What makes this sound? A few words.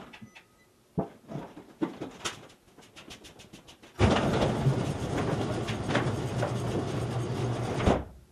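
tractor engine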